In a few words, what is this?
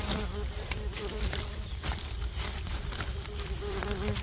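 insect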